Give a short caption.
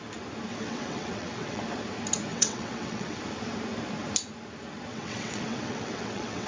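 Metal clinks and taps of bolts, washers and a wrench as a Ramsey RE-8000 winch is bolted down to a steel receiver-mount plate with grade 8 bolts. Scattered sharp clicks throughout.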